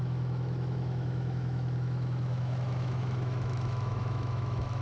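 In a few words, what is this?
tractor engine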